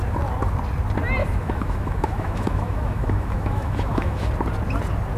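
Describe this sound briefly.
Tennis ball struck by a racket and bouncing on a hard court.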